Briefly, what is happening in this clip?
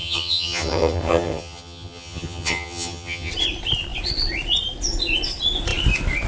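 A songbird singing in two long warbling phrases, with scattered light metallic clicks of a screwdriver working the tension screw on a bicycle V-brake arm.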